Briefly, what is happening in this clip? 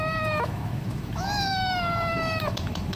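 A stray tabby cat gives three long, drawn-out meows, each sliding gently down in pitch, with pauses between them.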